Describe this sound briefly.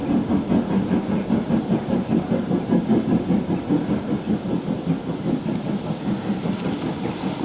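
Steam locomotive working hard, its exhaust beating in a fast, even rhythm as it hauls a train, gradually getting quieter as it draws away.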